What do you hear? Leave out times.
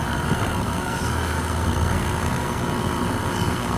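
Mini condensate pump for an air conditioner running with a steady electric hum and buzz, which is still some noise but less than the other pump makes.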